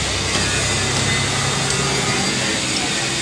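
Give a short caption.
Steady hiss over a low hum, with a few sharp metallic clicks from an open-end spanner being worked on a bolt of a combine harvester.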